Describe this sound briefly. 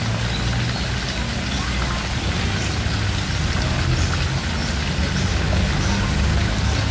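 Outdoor ambience: a steady low rumble with faint, scattered high ticks and chirps; no flamingo calls stand out.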